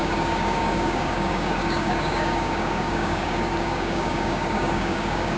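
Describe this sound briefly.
An engine running steadily under a loud, even rushing noise.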